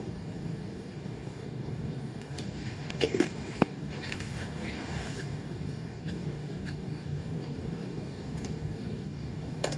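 Water poured from a metal tumbler into a metal camping cup, then a few sharp metal clinks and knocks about three seconds in as the tumbler is handled and set down. Small clicks follow near the end as a spoon is laid down, all over a steady low rumble.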